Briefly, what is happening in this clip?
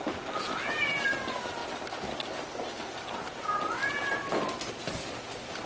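An animal calling over and over.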